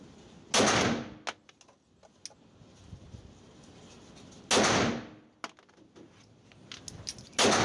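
Three 9mm pistol shots from an Arex Rex Delta, spaced about three to four seconds apart, each ringing out with reverberation in an indoor range. Faint small clicks and clinks come between the shots.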